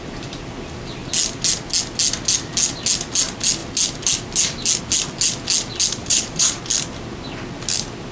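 Quarter-inch drive ratchet clicking in an even run of about three to four clicks a second for some five seconds, then one more click, as it snugs down valve cover bolts.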